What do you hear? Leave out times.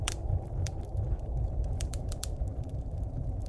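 Wood fire burning in a wood stove, crackling with many irregular sharp pops, a few of them louder, over the steady low rumble of blizzard wind.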